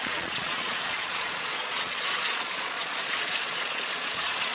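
Steady rushing of water along the hull of a yacht under way.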